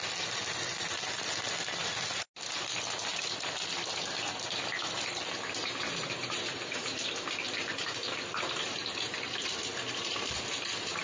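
Momos deep-frying in hot oil in a pan: steady sizzling with dense fine crackling, broken by a brief dropout about two and a half seconds in.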